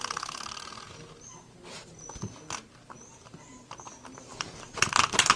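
Spring door stop flicked and twanging: a sharp boing that goes into a fast buzzing rattle and dies away over about a second and a half. A few more irregular twangs and rattles of the spring come near the end.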